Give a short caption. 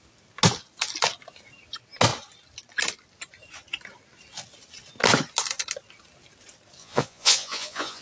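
Small hand axe chopping into a tree trunk: about a dozen sharp blows of metal biting into wood, irregularly spaced.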